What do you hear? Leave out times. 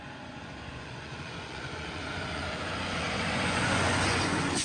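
Semi-truck driving past.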